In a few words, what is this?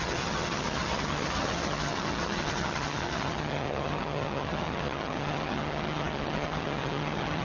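rushing noise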